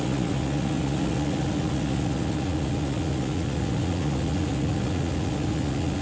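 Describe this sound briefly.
Single-engine propeller airplane's piston engine and propeller running at takeoff power, a loud steady drone heard from inside the cockpit.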